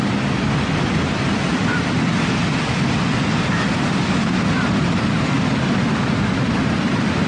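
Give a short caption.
Steady rumble of ocean surf and wind.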